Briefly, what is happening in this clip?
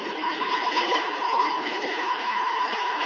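Jet engines of an Airbus A320neo-family airliner running as it rolls along the runway: a loud, steady rush of engine noise with a thin, steady high whine on top.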